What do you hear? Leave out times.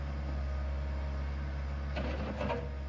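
JCB JS130 tracked excavator's diesel engine running steadily while the boom, arm and bucket are worked on the hydraulics.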